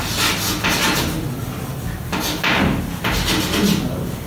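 Chalk writing on a blackboard: a series of faint, scratchy strokes and taps as letters are chalked out.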